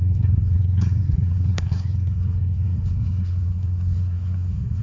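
A steady low rumble, easing slightly near the end, with a few light clicks about a half and one and a half seconds in.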